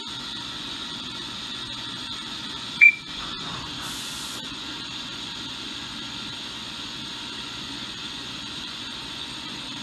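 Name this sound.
CNC mill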